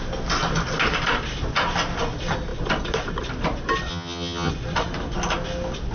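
Irregular light clicks and taps, several louder ones about a second in, from hands and hair tools being handled at a wet mannequin head.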